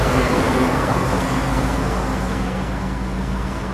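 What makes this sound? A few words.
car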